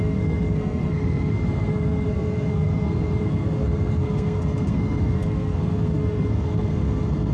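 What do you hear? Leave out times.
Steady cabin noise of an Embraer ERJ-170 in its climb: a loud, even roar of air and its twin GE CF34-8E turbofan engines, with several steady engine tones running above it.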